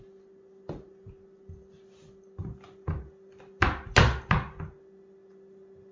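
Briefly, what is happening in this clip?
Footsteps of brown Tamaris lace-up ankle boots with chunky lug soles on a wood-plank floor: irregular heel and sole thuds and knocks.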